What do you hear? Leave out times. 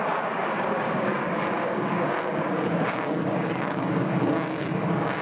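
Avro Vulcan B2 XH558's four Rolls-Royce Olympus turbojets, loud and continuous as the delta-wing bomber banks overhead in a flying display.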